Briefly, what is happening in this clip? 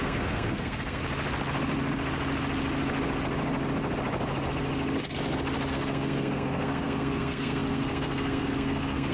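Helicopter engine and rotor running steadily, heard from inside the doors-off cabin as a loud, even drone with rushing air.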